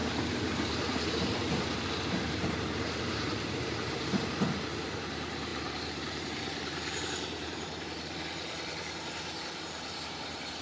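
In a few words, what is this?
freight train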